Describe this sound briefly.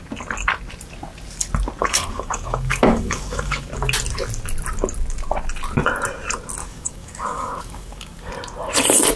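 Close-miked eating sounds: wet chewing and biting of chewy, gelatinous spicy pork tail and beef bone marrow, made of many small irregular smacks and clicks.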